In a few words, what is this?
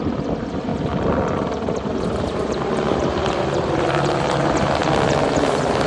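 aircraft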